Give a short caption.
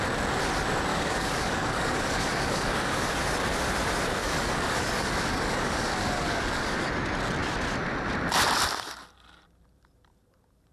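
Onboard audio of a Scorpion electric ducted-fan RC jet in flight: steady rushing wind noise with the fan's faint whine drifting up and down in pitch.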